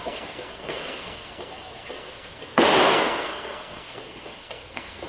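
One loud bang about two and a half seconds in, dying away over about a second: a weight plate dropped onto the gym's rubber floor. Shuffling footsteps of people exercising go on around it.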